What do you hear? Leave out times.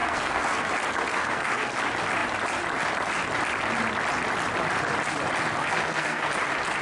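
Stadium crowd applauding.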